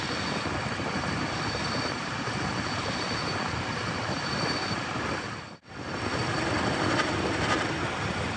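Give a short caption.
Metal lathe turning a truck engine piston, its tool bit cutting the piston-ring grooves: a steady machining noise with a thin high squeal that comes and goes.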